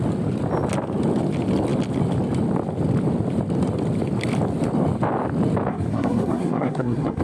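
Wind buffeting the microphone of a camera carried on a moving bicycle: a loud, steady rumble.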